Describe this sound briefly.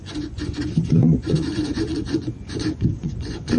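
Felt-tip marker writing on paper in a run of short scratchy strokes as words are written out. A few strokes are louder than the rest.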